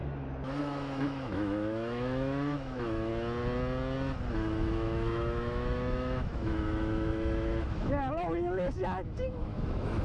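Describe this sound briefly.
Yamaha RX-King two-stroke single-cylinder engine accelerating hard under riding, its note climbing as it revs.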